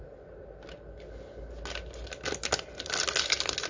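A foil trading-card pack wrapper being crinkled and torn open. The crackling starts about two seconds in and grows busier toward the end.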